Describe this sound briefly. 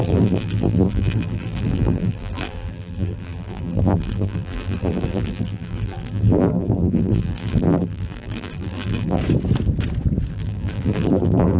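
Mountain bike riding over rough sandstone: knobby tyres rumbling on rock, with irregular knocks and rattles from the bike as it drops over ledges, and wind on the microphone.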